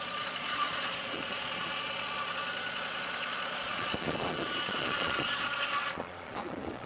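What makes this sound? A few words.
circular saw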